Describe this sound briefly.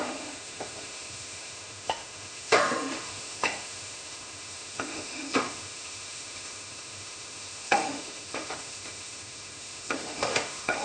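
A wooden spatula scraping and knocking against a nonstick pot as fried apple cubes are scooped out into a bowl.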